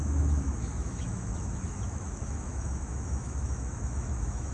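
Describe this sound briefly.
Steady high-pitched insect chorus.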